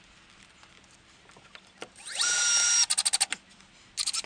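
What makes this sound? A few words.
power drill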